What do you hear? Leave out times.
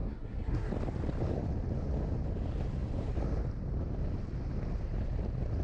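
Wind rushing over the microphone of a camera mounted on a hang glider in flight: loud, steady, gusting wind noise, deepest in the low end.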